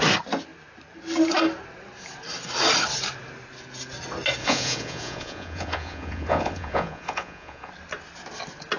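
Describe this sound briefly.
Drill press motor running while its bit bores into a wooden rod.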